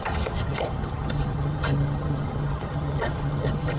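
A few light, scattered clicks and rubbing from a plastic scale-model helicopter tail boom being handled and wiped with a kitchen towel to take off the clay wash, over a faint steady low hum.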